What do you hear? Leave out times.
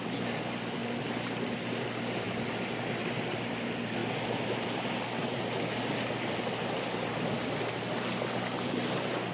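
A small boat under way.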